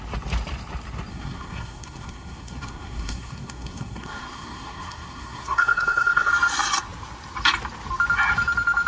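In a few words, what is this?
telephone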